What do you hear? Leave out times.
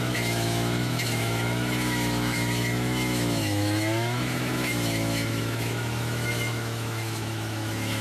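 Small petrol engine of a handheld cutting tool running hard, its note dropping and recovering again and again as it takes load.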